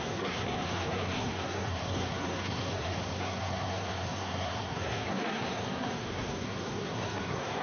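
Hitachi Zaxis crawler excavator working: its diesel engine runs steadily under a hiss of hydraulics as the upper body swings and the boom moves, with a few sharp metal knocks along the way.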